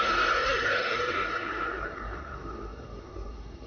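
A woman's long, slow exhalation out through pursed lips: a soft breathy hiss with a faint whistle, fading away over about three and a half seconds.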